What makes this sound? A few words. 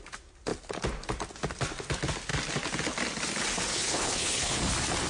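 thunder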